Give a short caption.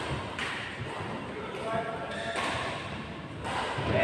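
Badminton rackets striking a shuttlecock in a large echoing hall.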